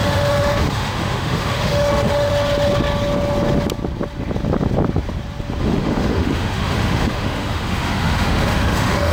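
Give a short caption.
BNSF freight train passing close by.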